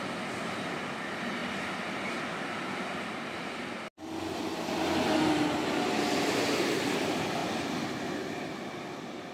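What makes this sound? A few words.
freight train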